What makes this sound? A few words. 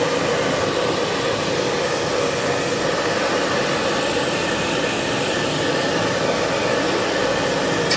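hair dryer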